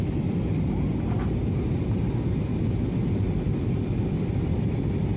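Steady low roar of engine and airflow noise inside the cabin of an Airbus A320 airliner on approach, heard from a window seat.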